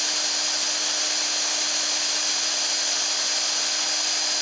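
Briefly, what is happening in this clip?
Festool OF 2200 plunge router running at speed with a steady high whine, its spiral-fluted bit cutting into wood to waste out a mortise.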